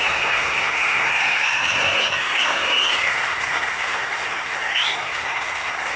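A large audience applauding steadily to welcome a speaker, with high whistles rising and falling over the clapping.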